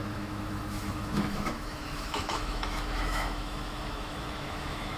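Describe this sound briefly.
Light clicks and taps of wires and a plastic connector being handled on a workbench.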